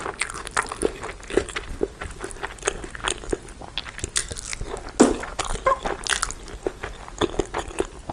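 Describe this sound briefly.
Close-miked eating sounds: chewing and biting into masala chicken and fried rice eaten by hand, with many small irregular clicks and crunches.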